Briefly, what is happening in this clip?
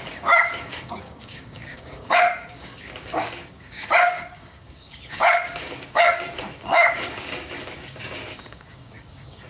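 Miniature schnauzer barking.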